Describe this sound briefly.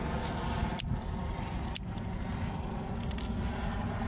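Scissors snipping through a green crab's shell, three sharp clicks.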